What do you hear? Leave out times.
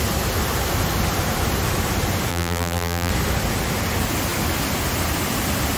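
Fudō Falls waterfall pouring into its rock pool: a loud, steady rush of falling water.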